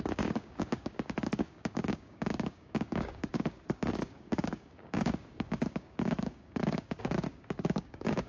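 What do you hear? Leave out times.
Fireworks display.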